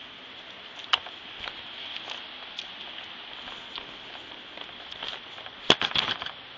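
Handling noise from a handheld camera: scattered clicks and rubs over a steady hiss, with a quick run of sharp clicks about five and a half seconds in.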